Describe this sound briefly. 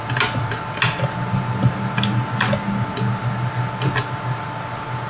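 Scattered, irregular clicks of a computer mouse and keyboard, over a faint steady hum.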